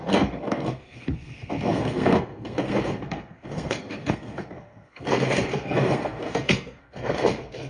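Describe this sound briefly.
Irregular rustling, scraping and light knocks of handling close to the microphone, as of fabric rubbing over it and small objects being moved about, coming in uneven bursts with short pauses.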